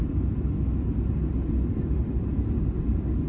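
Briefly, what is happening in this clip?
Cabin noise of a McDonnell Douglas MD-83 airliner rolling on the ground after landing: a steady low rumble from the wheels, airframe and rear-mounted jet engines.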